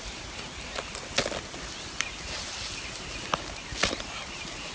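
Hands patting and pressing loose soil down over a filled hole. There are two sharp slaps a little under three seconds apart, with a couple of fainter taps between them.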